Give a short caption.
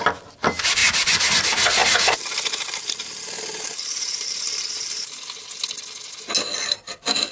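Hands working and handling cleaned metal parts: a string of separate rubbing and scraping strokes, some runs fast and rasping, with sharp clicks between them.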